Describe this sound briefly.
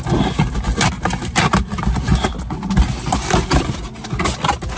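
A cardboard shipping box and its plastic packaging being opened by hand.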